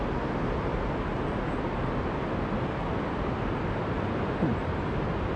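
Steady rushing of river water: an even, unbroken noise with no rhythm.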